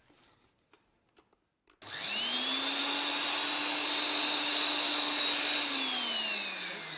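Countertop blender starting up about one and a half seconds in with a rising whine, running steadily for about four seconds as it blends thick soaked-cashew hummus, then switched off and winding down with a falling whine.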